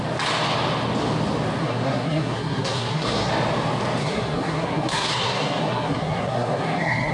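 Inline hockey play: sharp cracks of the puck being shot and struck, about half a second in and again about five seconds in, each ringing out in the rink hall, with a fainter knock around three seconds.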